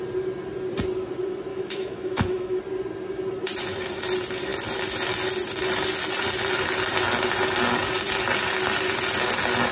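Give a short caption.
Arc welder on steel.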